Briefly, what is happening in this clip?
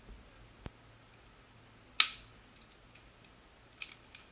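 Handling noise as the multimeter's test leads are taken out and handled: a few faint clicks.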